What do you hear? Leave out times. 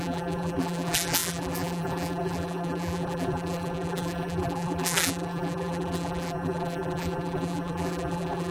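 Tikka T1X .22LR bolt-action rifle fired and cycled.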